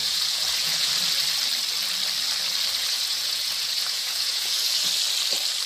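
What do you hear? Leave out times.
Pieces of baung catfish deep-frying in a wok of hot oil: a steady sizzling hiss.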